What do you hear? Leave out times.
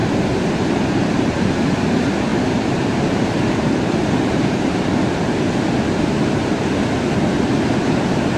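Steady rush of a large meltwater-river waterfall, a continuous noise of falling water.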